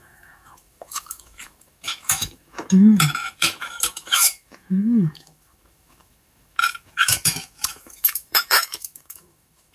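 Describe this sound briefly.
Close-up chewing of crisp radish microgreens: irregular bursts of crunching and crackling as they are bitten and chewed, with pauses between mouthfuls.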